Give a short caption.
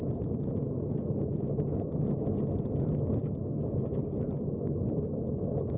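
Subaru rally car driven at speed on a gravel stage, heard from inside the cabin: a loud, steady low rumble of engine and road noise, with the engine pitch rising and falling a little, and gravel ticking against the car's underside.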